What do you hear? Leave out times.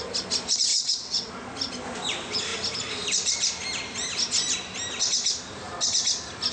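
Common myna nestlings giving harsh, rapid begging calls in repeated bursts, the hungry chicks' call for food.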